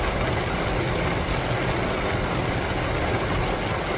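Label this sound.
rain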